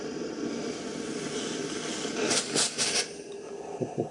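Rowenta Steamforce DW9230 steam iron buzzing steadily as it pumps steam. A little past halfway it gives a quick run of loud, sharp hisses from its steam shots.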